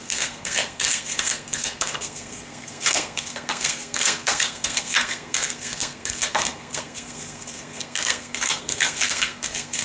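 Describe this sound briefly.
A deck of tarot cards being shuffled by hand: a quick, irregular run of soft card flicks and slaps.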